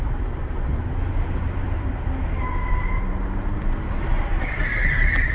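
Car cabin rumble of engine and tyre noise while driving slowly in city traffic, recorded by a dash camera. A brief high sound comes about four and a half seconds in.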